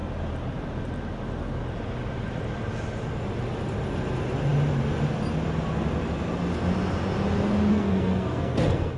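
City street traffic noise, steady, with a vehicle engine running whose pitch climbs a little in the second half. A sharp knock near the end, then the sound drops out briefly.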